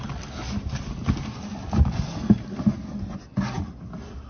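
Cardboard scraping and rustling as a boxed item is pulled out of a cardboard shipping carton, with a few soft knocks and thumps from the boxes as they are handled and set down.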